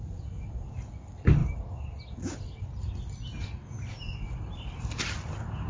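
Small birds chirping, with a few dull thumps and knocks as the rolled-up tent bundle is pressed down and strapped on the tarp. The loudest thump comes about a second in, over a low steady rumble.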